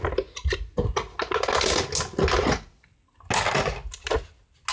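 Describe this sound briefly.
Cardboard packaging being handled as a box is opened and the item pulled out.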